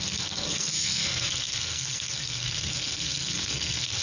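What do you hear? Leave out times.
Masala-marinated fish pieces frying in hot cooking oil in a non-stick pan.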